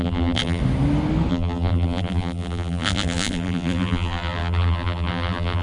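Steady low rumble of a passing motor vehicle, its engine note rising about a second in, with a few brief sharp clicks.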